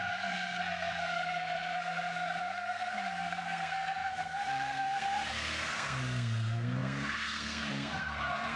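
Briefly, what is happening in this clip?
Car driven hard through a slalom on tarmac: the engine revs rise and fall with each turn, and the tyres squeal in several long drawn-out squeals.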